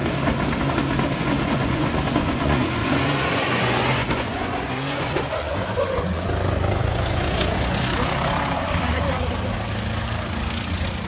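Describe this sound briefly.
Two diesel semi-truck tractors held at high revs side by side on a drag strip start line, a loud steady engine drone.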